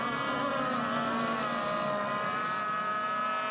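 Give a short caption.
Radio-controlled rigger racing boat with a Quickdraw 25 engine running flat out, a steady high-pitched engine note whose pitch wavers up and down again and again as the boat rounds the course.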